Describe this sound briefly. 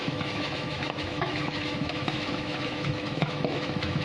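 Electric dough mixer running steadily, its motor humming with a few constant tones while the hook kneads white bread dough in a steel bowl.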